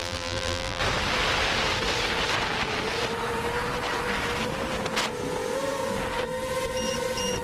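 Racing quadcopter's brushless motors and propellers whining at a steady pitch that wavers slightly with throttle changes, over a rush of wind on the onboard camera's microphone.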